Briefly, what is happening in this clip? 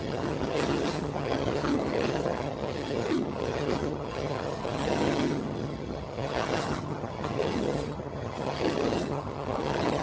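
Freight cars of a long manifest train rolling past right beside the microphone: a loud steady rush of steel wheels on rail, with repeated clacks as the wheel sets pass.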